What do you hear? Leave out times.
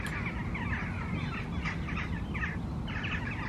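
Songbirds chirping and singing continuously, many short rapid calls, over a steady low rumble.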